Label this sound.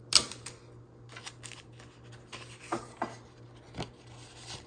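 printer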